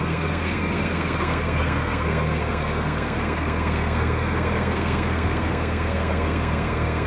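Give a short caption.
Loader tractor's engine running as it drives slowly with a load hanging from chains.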